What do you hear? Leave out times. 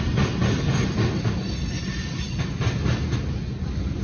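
Freight cars rolling past with their wheels clattering over the rail joints. After a cut, the loud, steady low drone of approaching BNSF GE diesel locomotives, an ES44C4, an ES44DC and a C44-9W, with their engines running.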